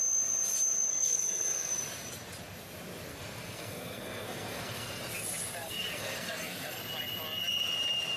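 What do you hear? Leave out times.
Intermodal freight cars (trailers on flatcars and double-stack well cars) rolling past: a steady rumble of steel wheels on the rails, with high wheel squeals coming and going.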